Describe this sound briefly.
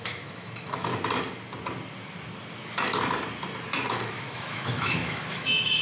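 Steel hand tools clanking and clicking against a Honda Activa's centrifugal clutch assembly clamped in a bench vise as a wrench tightens the clutch nut: irregular metal-on-metal knocks and scrapes.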